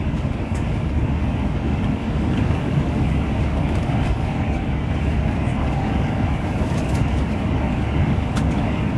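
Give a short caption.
Steady running rumble of wheels on rail inside a passenger coach of an InterCity 125 HST at speed.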